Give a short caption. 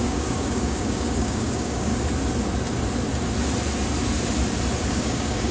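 Marinated flanken short ribs sizzling steadily on the hot grate of a kamado grill, over a low steady rumble.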